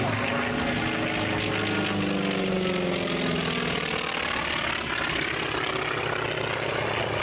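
North American T-28 Trojan's radial engine and propeller running at power through an aerobatic pass. The engine note falls in pitch as the aircraft goes by, about two and a half to four and a half seconds in.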